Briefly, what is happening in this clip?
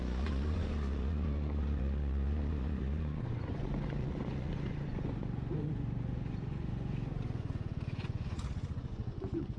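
Honda scooter's small engine running while it rides over a rough, rocky track.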